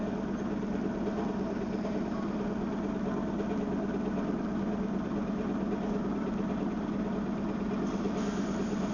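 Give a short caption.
ER2T electric multiple unit standing at the platform, its on-board auxiliary machinery running with a steady hum.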